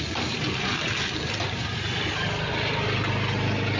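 A motor vehicle's engine running, its low hum growing louder about halfway through, with a sharp click shortly after the start.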